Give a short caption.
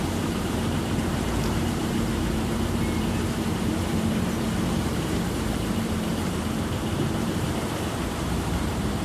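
Water taxi's engine running steadily under way, with water rushing along the hull.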